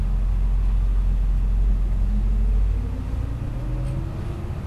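Diesel engine of a 1995 Hino Rainbow bus heard from inside while it drives, a heavy low rumble. About three seconds in the rumble eases and the engine note climbs steadily in pitch as it revs up.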